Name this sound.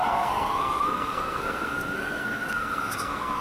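siren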